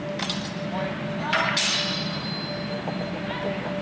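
Longsword blades clashing in a fencing bout: a light tap about half a second in, then one loud clash just before the middle that leaves a high metallic ring fading over a second or so.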